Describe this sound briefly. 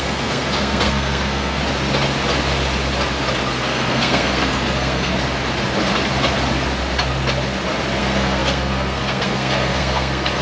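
Narrow-gauge Neral–Matheran toy train running, heard from a carriage window: a steady rumble and rattle of wheels on the rails.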